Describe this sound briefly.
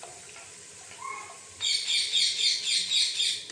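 Onion-tomato masala frying in a pot with a low, steady sizzle.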